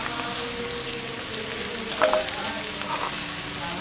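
Diced pumpkin and potato sizzling as they fry in a black iron karahi over a wood fire. About two seconds in there is a single sharp metal clank.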